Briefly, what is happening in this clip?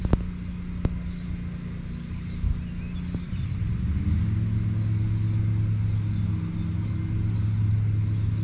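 Distant lawn mower engine running steadily.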